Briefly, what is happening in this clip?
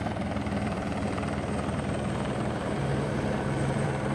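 Helicopter hovering overhead, its rotor and engine a steady low drone whose upper tones slowly bend up and down as it circles.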